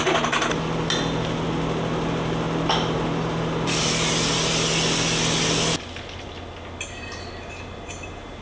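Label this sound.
cooking spray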